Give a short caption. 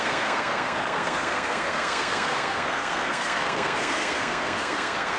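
Loud, steady rink noise during an ice hockey game, with many short sharp sounds scattered through it.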